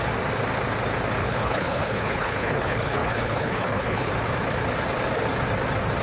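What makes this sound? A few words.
truck engine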